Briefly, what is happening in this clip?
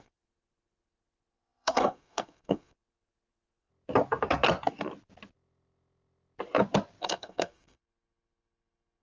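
Large plastic building blocks being pressed together and set down on a build.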